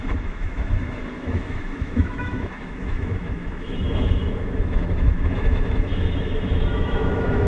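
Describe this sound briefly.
Wind buffeting the microphone and road rumble from a bicycle riding along an asphalt avenue: a heavy, uneven low rumble.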